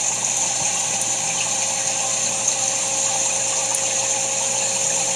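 Aquarium pump running steadily: a constant hum with an even hiss of moving water.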